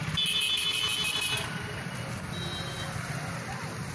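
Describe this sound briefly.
Slow, congested road traffic: engines running with a steady hum of street noise and voices, and vehicle horns honking in short blasts.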